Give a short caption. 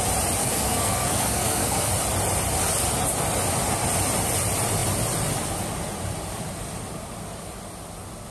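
Shredded boiled chicken sizzling in hot oil in a frying pan.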